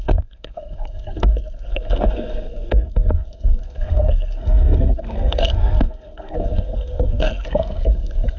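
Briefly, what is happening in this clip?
Water sloshing and gurgling around a camera held at the waterline, muffled with a low rumble.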